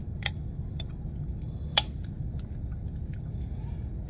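Soda can being cracked open: a few small clicks, then one sharp, loud crack of the pull tab about two seconds in.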